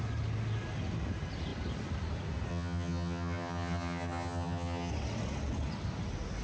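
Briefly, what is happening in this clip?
Outdoor city street ambience.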